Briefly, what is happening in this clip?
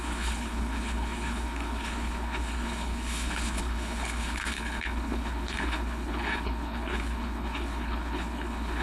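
Close-miked biting and chewing of cream-cheese-stuffed jalapeño halves packed with rolled Takis tortilla chips: sparse sharp crunches.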